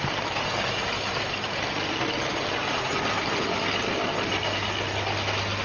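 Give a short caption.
Hornby 00 gauge model of an LB&SCR Terrier tank locomotive running on track with a train of goods wagons.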